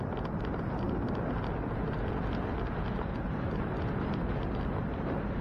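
Wind rushing over the microphone of a bike-mounted camera while riding, with a steady low rumble and scattered light clicks.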